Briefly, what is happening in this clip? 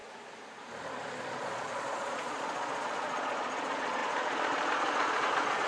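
Vintage open-top double-decker bus's diesel engine running as the bus drives slowly past and away.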